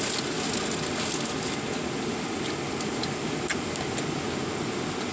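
Steady low rumble inside a car's cabin, with faint clicks of a cheeseburger being chewed close to the microphone and one sharper click about three and a half seconds in.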